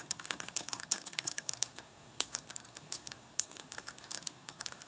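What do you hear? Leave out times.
Fast typing on a computer keyboard: a rapid, irregular run of soft key clicks.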